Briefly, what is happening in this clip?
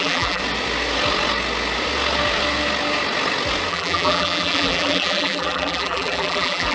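Handheld hair dryer running steadily, a continuous blowing hiss as it dries curly hair at the roots.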